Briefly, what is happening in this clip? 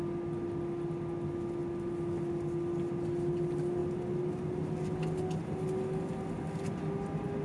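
Airbus A320 jet engines heard from inside the cabin while the airliner taxis.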